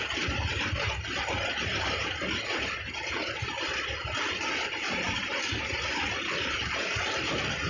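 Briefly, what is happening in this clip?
Approaching rainstorm: an even hiss of rain and wind, with irregular low rumbles and thumps underneath.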